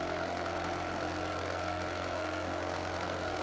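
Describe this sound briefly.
RPS Hawk 250's single-cylinder four-stroke engine running steadily under way through a decatted CRF230 exhaust, picked up by a handlebar-mounted camera along with wind noise.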